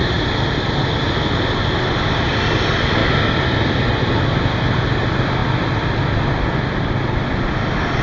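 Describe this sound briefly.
Motor scooter riding through city traffic: its engine and the surrounding road noise make a steady, unbroken din.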